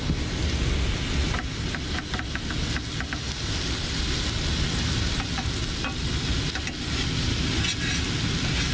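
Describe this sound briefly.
Rib-eye steaks sizzling in garlic butter in a frying pan, with a knife clicking and scraping against the pan now and then. A heavy low rumble of wind on the microphone runs underneath.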